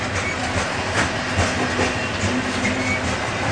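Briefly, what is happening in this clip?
Freight train of covered grain hopper cars rolling steadily past.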